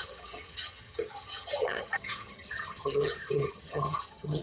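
Kitchen tap running into a stainless steel pot in a sink as the pot is scrubbed out and rinsed, with irregular splashing and knocks. A louder rush of water comes near the end as the pot is tipped under the stream.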